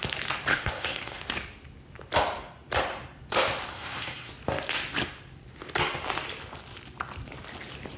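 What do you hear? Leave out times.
Glossy pink and gold slime squeezed and stretched by hand. First comes a run of wet crackling squelches.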